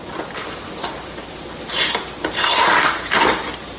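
Packing material in a shipping box rustling and rubbing as it is handled, in a few short bursts, the loudest about three seconds in.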